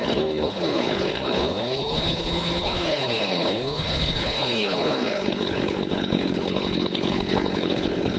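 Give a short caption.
Stihl MS261 C-M two-stroke chainsaw cutting a fallen log.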